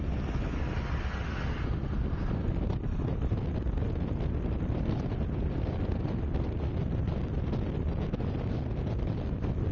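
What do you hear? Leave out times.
Loud rush of wind on the microphone and road noise from a car driving in traffic.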